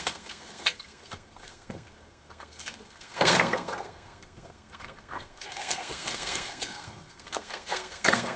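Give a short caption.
Rubble, old cane and broken plaster being pulled out by hand and dropped into a metal wheelbarrow: irregular knocks and clattering throughout, with a few animal calls mixed in.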